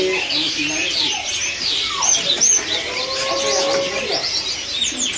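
Many caged songbirds chirping and whistling over one another in quick, overlapping calls, with a lower drawn-out note about halfway through.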